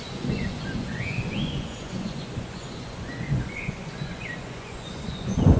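Thunderstorm ambience: small birds chirping over a low rumble of thunder and rain, the rumble swelling louder near the end.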